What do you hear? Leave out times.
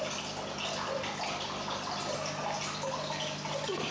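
Sand hoppers (Talitrus saltator) swarming over a terrazzo floor: a dense, irregular pattering of tiny ticks as they jump and land, over a steady low hum.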